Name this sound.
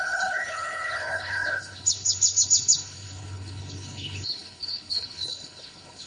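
rooster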